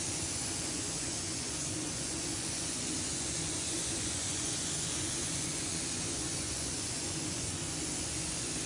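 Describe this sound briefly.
Compressed-air paint spray gun hissing steadily over a steady hum of the spray booth.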